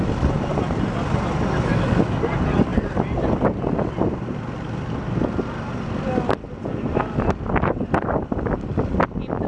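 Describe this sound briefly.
A fire truck's engine running steadily.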